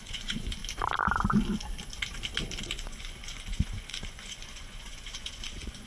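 Underwater ambience heard through a camera's waterproof housing: a steady crackle of faint clicks over a low rumble, with a short, louder gurgling burst about a second in.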